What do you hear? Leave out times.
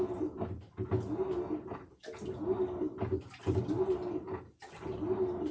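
Samsung washing machine in its wash cycle.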